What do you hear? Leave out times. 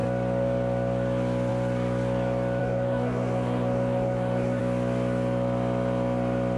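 Stihl BR 800 Magnum backpack leaf blower's two-stroke engine and fan running steadily at one unchanging pitch while it blows wet snow off a driveway.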